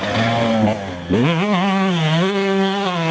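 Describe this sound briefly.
Dirt bike engine revving hard, its pitch rising and falling with the throttle and gear changes, with a few short breaks.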